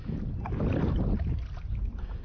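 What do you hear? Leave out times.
Kayak paddle dipping and splashing in the water in repeated strokes, with a low wind rumble on the microphone.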